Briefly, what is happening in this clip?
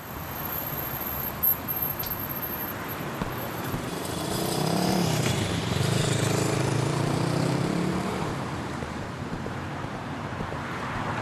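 Urban street traffic.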